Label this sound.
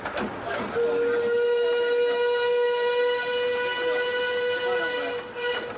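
steam whistle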